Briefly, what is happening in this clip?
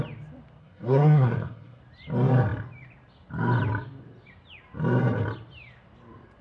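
Male lion roaring in a full bout of about twenty calls.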